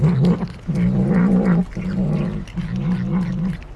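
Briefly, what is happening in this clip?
A tabby cat making a string of short, low, wavering growling mumbles while it bites and chews a cucumber.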